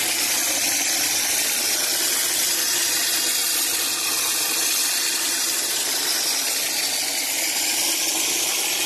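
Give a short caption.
Refractory gunning nozzle spraying mix onto a brick ladle lining with compressed air: a steady, unbroken hiss of air and material, with a machine running underneath.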